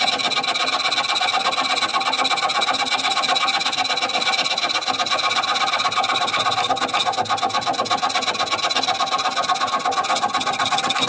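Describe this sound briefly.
Hand scraper taking quick, repeated roughing strokes across the cast-iron toolpost seat of a lathe topslide, with a ringing tone from the metal.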